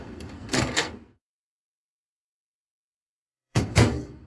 Sound effects > Objects / House appliances
An old 'General Electric' microwave door opening and closing.